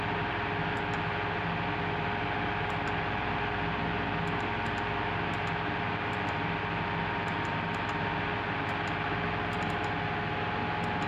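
Steady hum and hiss of room background noise, with a few faint clicks scattered through.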